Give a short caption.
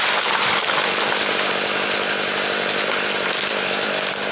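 Chainsaw running steadily at part throttle, its constant engine note over a broad buzz.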